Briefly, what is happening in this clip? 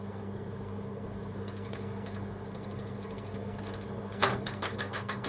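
Cossor CR 1603A reel-to-reel tape recorder winding tape at speed.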